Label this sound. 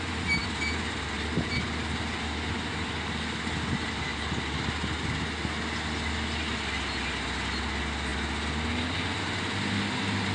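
backup alarm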